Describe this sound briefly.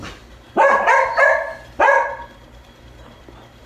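A dog barking in short single barks.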